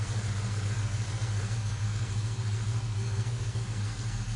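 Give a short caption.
Oldsmobile 350 V8, breathing through long-tube headers into 2.5-inch Pypes Street Pro mufflers, running just after being started.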